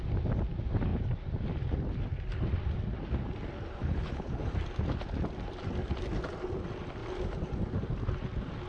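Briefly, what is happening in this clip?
Wind buffeting a bike-mounted camera's microphone while a mountain bike rides down a dirt road, with the tyres rumbling and clattering over the rough surface.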